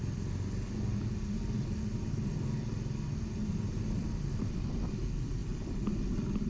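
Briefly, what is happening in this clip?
Busy street traffic heard from a moving bicycle: motorcycle and car engines passing close alongside over a steady low rumble.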